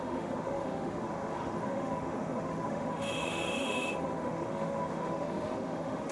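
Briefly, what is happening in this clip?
Diesel engines of a JCB 3DX backhoe loader and a John Deere tractor running steadily while the backhoe loads soil into the trailer, with a steady mechanical whine over the engine drone.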